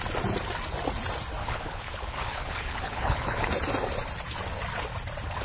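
Shallow pond water splashing and trickling in many small quick splashes, from fish flapping in a drawn-in fishing net and people wading and scooping them out with a basket.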